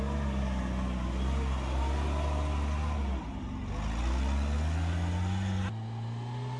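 Off-road 4x4's engine revving hard under heavy throttle on a muddy climb, its pitch wavering and dipping about three seconds in before rising again. Near the end it cuts abruptly to a steadier, lower engine note.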